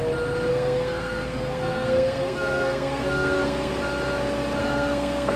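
Boatyard travel lift's warning beeper sounding evenly, about one short high beep every three-quarters of a second, over the steady drone of the lift's engine as it hauls the boat out.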